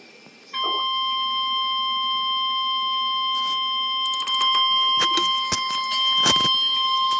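NOAA Weather Radio 1050 Hz warning alarm tone, a steady, shrill beep that starts abruptly about a second in and holds, played through a computer speaker from an online weather-radio stream. It is the alert tone that comes before a warning broadcast. A few clicks and knocks sound midway.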